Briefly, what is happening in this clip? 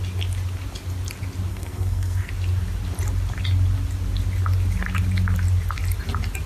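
Domestic cat chewing and lapping soft canned pâté cat food from a china saucer: a faint, steady stream of small wet mouth clicks.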